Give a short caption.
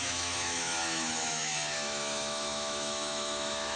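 Cordless angle grinder with a cut-off wheel cutting through the sheet metal of a truck hood: a steady motor whine whose pitch sags and recovers as the wheel bites.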